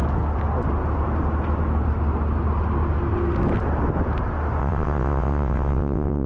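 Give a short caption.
Heavy rain pouring onto a street and awning: a steady loud hiss over a deep low rumble.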